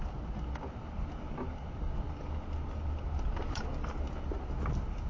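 Low, steady engine rumble of a 4x4 crawling slowly over a rocky, washed-out dirt trail, heard from inside the cab, with scattered knocks and clicks from rocks and the body. The sharpest come about three and a half seconds in and again a second later.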